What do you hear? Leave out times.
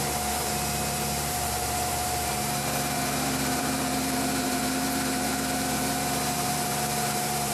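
Tormach CNC mill's spindle running with a 5/16-inch three-flute end mill cutting an aluminum workpiece: a steady whine with machining noise.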